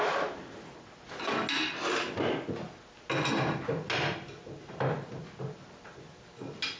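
A person climbing down into a sprint car's cockpit: irregular clunks, knocks and scrapes as body and shoes bump the metal seat and roll cage, with clothing rustling between them. The loudest knocks come in the middle, and the sounds thin out toward the end.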